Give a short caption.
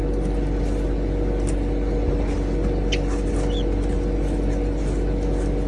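Guinea fowl keets peeping now and then.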